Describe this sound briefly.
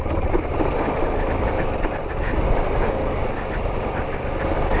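KTM motorcycle engine running steadily on the move, under a heavy low rumble.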